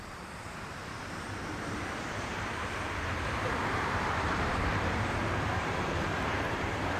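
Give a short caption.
Airbus A320-200 jet engines running at idle on the runway.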